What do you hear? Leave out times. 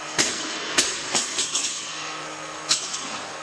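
Loaded barbell with black bumper plates dropped onto a lifting platform.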